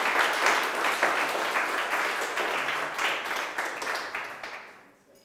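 An audience applauding, dying away about four and a half seconds in. A short burst of sound follows right at the end.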